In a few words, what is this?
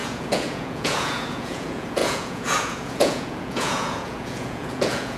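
footsteps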